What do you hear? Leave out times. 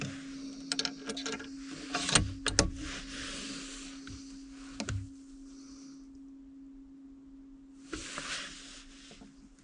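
Metallic clicks and sliding handling sounds from a Tikka T3x TAC A1 bolt-action rifle being worked.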